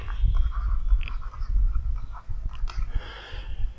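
Steady low background rumble with a few faint clicks, and a soft breath-like hiss about three seconds in.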